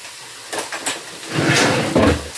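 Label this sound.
drawer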